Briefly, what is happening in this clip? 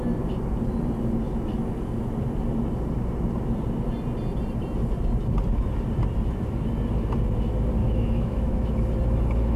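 Car driving noise heard from inside the car.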